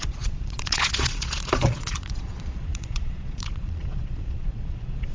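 Candy wrapper crinkling and tearing as a Reese's Big Cup with Reese's Pieces is unwrapped, busiest about half a second in, then sparse soft clicks of handling and chewing.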